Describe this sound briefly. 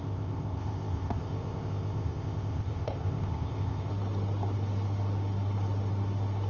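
Steady low hum of cafe equipment, with a few light clicks and small ticks from utensils, cups and a spoon stirring in a plastic jug.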